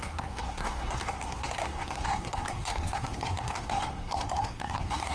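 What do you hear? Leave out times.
Shod hooves of a team of coach horses clip-clopping on a hard road as the horse-drawn coach passes, many hoofbeats overlapping in an uneven patter.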